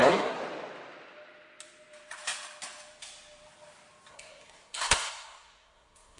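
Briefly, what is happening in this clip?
Rifle shots on a covered firing range.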